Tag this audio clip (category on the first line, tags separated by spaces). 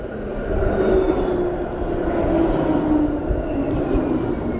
Sound effects > Vehicles
tramway transportation vehicle